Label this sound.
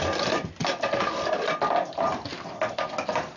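dog dish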